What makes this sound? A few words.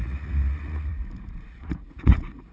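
footsteps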